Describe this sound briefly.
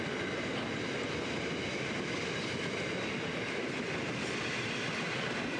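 Freight train wagons loaded with shipping containers rolling past steadily, the steel wheels running on the rails with a continuous rumble and rattle.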